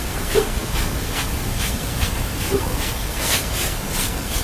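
Siamese kitten licking, its tongue making soft rasping strokes about three a second.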